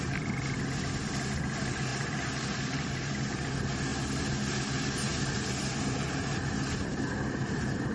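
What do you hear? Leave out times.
New Holland CSX 7050 combine harvester running under load while cutting grain with a 6 m Geringhoff header: a steady engine drone with machinery noise, growing slightly louder as it comes closer.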